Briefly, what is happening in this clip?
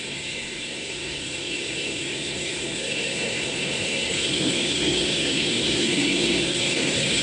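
Homemade acrylic pneumatic power graver, its piston oscillating: a steady buzz over a high hiss.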